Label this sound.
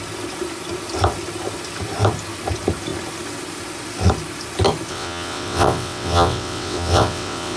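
knife chopping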